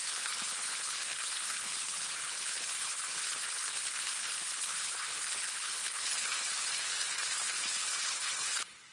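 Meat sizzling in a frying pan over campfire coals, a steady frying hiss that cuts off suddenly near the end.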